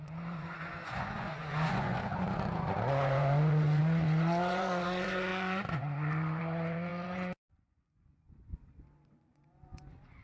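Rally car engine accelerating hard as the car passes close, its pitch climbing with a brief dip about three seconds in and again at about six as it shifts up. The sound cuts off abruptly about seven and a half seconds in, leaving a much quieter background.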